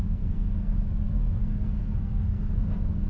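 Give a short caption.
Solaris Urbino 12 city bus heard from inside the cabin, its engine running with a few knocks and rattles.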